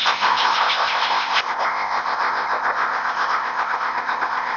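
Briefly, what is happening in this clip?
Märklin model trains running around the layout: a steady, fast, even rattle of wheels and motors on the track.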